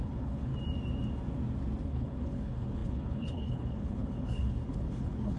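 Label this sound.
vehicle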